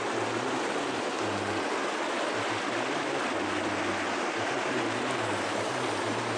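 Shallow river of clear water running over rocks, a steady rushing babble.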